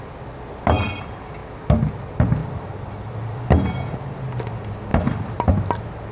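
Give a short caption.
Thrown blades striking targets: about fifteen sharp hits at uneven intervals, some in quick pairs, a few ringing briefly after the strike.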